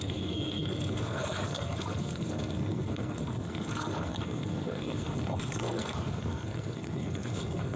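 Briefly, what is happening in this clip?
Water splashing and trickling as hands lift and work a fishing net in shallow muddy water.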